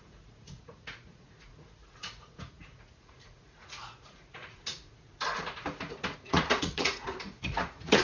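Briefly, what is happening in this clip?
Hard objects clinking, knocking and clattering as things are rummaged through and moved around, in irregular clusters.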